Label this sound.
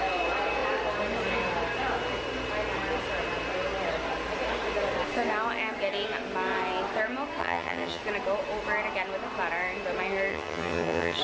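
voices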